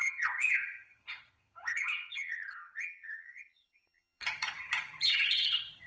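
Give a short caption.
White-rumped shama singing a fast run of varied, gliding whistled phrases.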